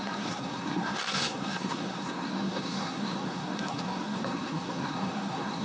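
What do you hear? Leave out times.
A person eating a baked cheese and tomato sub roll.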